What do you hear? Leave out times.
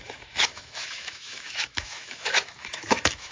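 A chunky junk journal built from paper and card tags, handled as it is closed and turned over: its stiff pages and tags rustle and crackle in a run of short scrapes and crinkles with a few sharper clicks.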